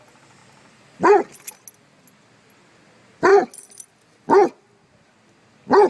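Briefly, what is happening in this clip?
Basset hound barking at a bumble bee.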